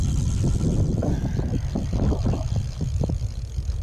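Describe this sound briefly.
Wind rumbling on the microphone aboard a small boat.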